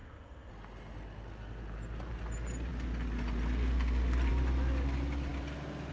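Pickup truck engine driving past close by, rising steadily to its loudest about three and a half to four and a half seconds in, then easing off.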